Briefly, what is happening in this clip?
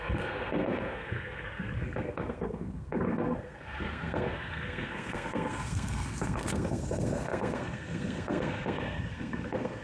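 Distant fireworks going off: many irregular pops and crackles over a hissing fizz.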